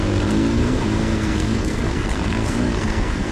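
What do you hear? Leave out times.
Dirt bike engine revving up and down over and over as it is ridden.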